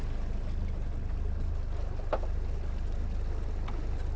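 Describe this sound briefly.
Outboard motor running steadily at trolling speed, a low drone, with water rushing past the hull and wind on the microphone.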